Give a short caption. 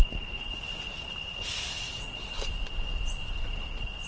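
Handling of a dome tent: nylon fabric rustling, with a few sharp light clicks.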